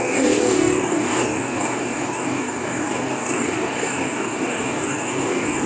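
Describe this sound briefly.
Steady road and wind noise from riding along a road, with motorcycle and motorcycle-tricycle engines running in the traffic nearby.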